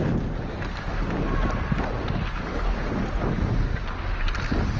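Wind rushing over a referee's body-worn camera microphone as he skates, with the scrape of skate blades on ice every second or so and a steady low hum under it.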